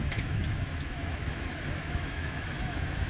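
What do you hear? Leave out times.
Wind buffeting the microphone of a racing cyclist's camera, a steady low rumble, with a few sharp clicks.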